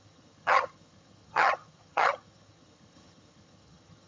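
A dog barking three times in quick succession, three short barks less than a second apart.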